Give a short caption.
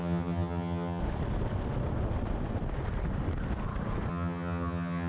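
Super kart's 18 hp engine running hard on a lap, heard from on board the kart.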